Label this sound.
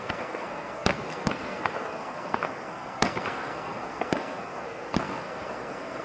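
fireworks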